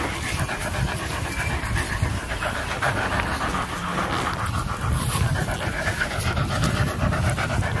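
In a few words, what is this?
dog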